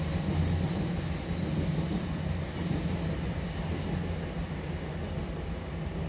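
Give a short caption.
A train passing out of sight.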